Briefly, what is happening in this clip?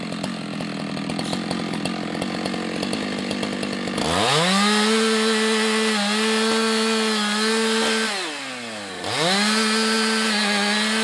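Husqvarna 365 X-Torq two-stroke chainsaw running at full throttle while cutting into a large, well-seasoned sycamore stem. The pitch sags a little under load.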